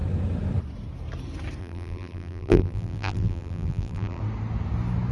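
Low rumble of road traffic outdoors, with a steady engine hum building near the end. A sharp knock comes about two and a half seconds in, and a fainter one half a second later.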